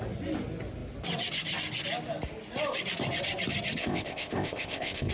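A knife blade scraping a scalded trotter against a wooden block in quick repeated strokes, cleaning the skin. The scraping gets louder about half a second in, with a few light knocks among the strokes.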